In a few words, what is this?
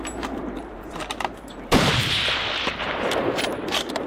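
rifle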